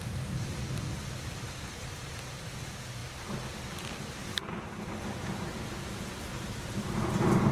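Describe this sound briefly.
Rain hissing steadily under a long roll of thunder.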